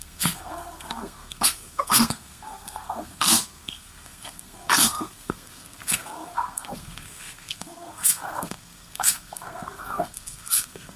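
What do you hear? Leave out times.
Chihuahua giving short, sharp nasal snorts over and over while burrowing its face into a plush cushion bed, a dozen or so at irregular intervals.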